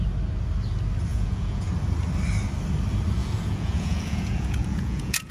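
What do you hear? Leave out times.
Steady low rumble of wind buffeting the microphone.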